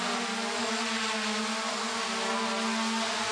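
SJRC F11S Pro 4K quadcopter's brushless motors and propellers buzzing steadily in flight, the pitch wavering slightly as it is steered left, right and back in sport mode.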